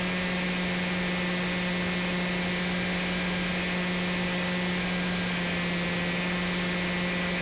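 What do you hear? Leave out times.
Radio-controlled model plane's motor and propeller, heard close up from the onboard camera, droning loudly and steadily.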